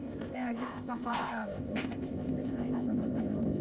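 A motorcycle engine running steadily and growing louder as it approaches, over people talking in the first half.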